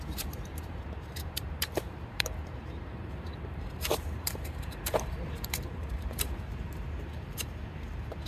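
Gerber Bear Grylls Ultimate Pro knife whittling a pawpaw branch to a point: short, irregular scraping cuts, roughly one a second, over a steady low rumble.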